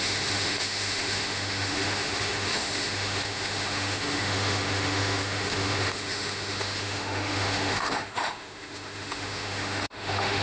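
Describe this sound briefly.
Marinated cauliflower pieces deep-frying in hot oil in a metal kadai: a steady sizzle that dips quieter a few times. A few sharp clinks of a utensil against the pan.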